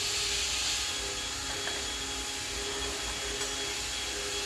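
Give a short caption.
Home-built radio-controlled lawn mower running.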